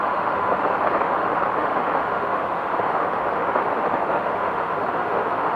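Airwolf powered-parachute trike's engine and propeller running steadily in flight, a continuous rushing drone with wind noise.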